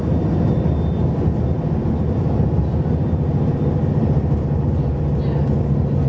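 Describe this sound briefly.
Scania Enviro 400 double-decker bus running at a steady cruise, heard from inside the passenger saloon: a constant low engine hum under tyre and road noise.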